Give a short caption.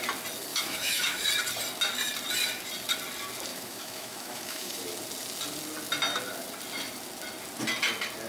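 Food sizzling on a teppanyaki steel griddle.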